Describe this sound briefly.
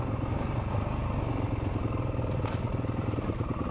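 Yamaha off-road motorcycle engine running steadily under way, with the throttle blipped several times so the engine note sweeps briefly up and down.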